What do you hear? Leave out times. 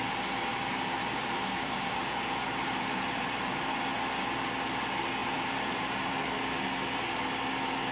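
CNC router spindle and its dust extraction running steadily while the bit cuts into an aluminium composite panel.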